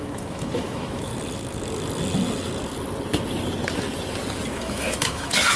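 Kick scooter wheels rolling on concrete with a few light clicks, then a short loud scrape and clatter about five and a half seconds in as the scooter lands on a metal rail.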